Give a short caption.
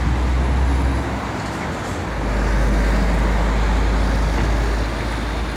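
Motor vehicle noise.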